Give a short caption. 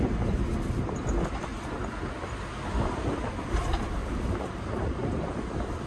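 Engine and road noise inside the cab of a moving Suzuki Carry pickup.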